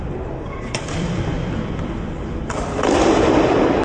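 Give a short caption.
Badminton match in a sports hall.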